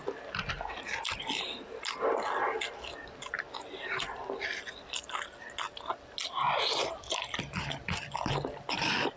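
A person chewing and biting into food close to the microphone, with many irregular crunches and clicks.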